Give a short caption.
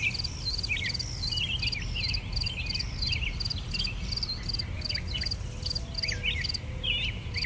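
Woodland ambience: many small birds chirping in short calls.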